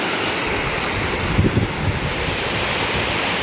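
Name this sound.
river rapids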